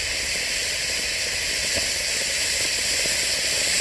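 Firework fountain from a fountain battery burning with a steady, even hiss as it sprays sparks, with scattered faint crackles.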